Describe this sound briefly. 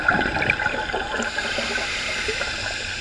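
Scuba diver breathing underwater through a regulator.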